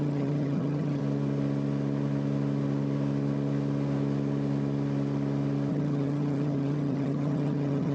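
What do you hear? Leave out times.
Titan Tornado Super Stretch light aircraft's engine and propeller droning steadily, heard from inside the cockpit.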